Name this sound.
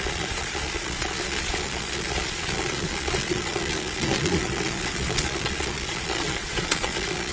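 storm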